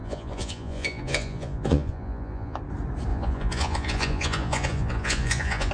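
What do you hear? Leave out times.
Kitchenware being handled: a run of irregular clinks, clicks and knocks of dishes and utensils.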